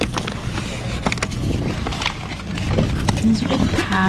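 Rustling and crinkling of paper, cloth and cardboard as hands rummage through a box of old items, a string of short sharp rustles and clicks over a low rumble, with faint murmuring voices near the end.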